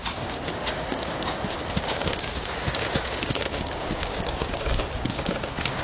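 Hoofbeats of a ridden horse moving around a dirt arena, a run of irregular thuds over a steady hiss.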